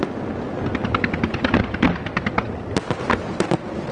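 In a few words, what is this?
fireworks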